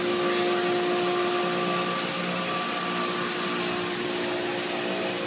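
Steady mechanical hum with several fixed tones over an even hiss: a machine such as a fan or air unit running in the room.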